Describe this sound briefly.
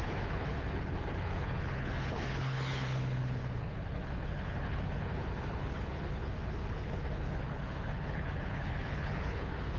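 Semi truck's diesel engine running under way with road and tyre noise.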